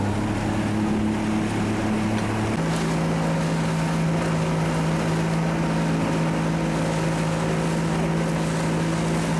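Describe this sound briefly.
Motorboat engine running steadily, with water and wind noise.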